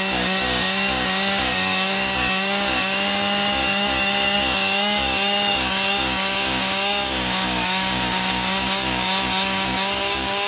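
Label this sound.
chainsaw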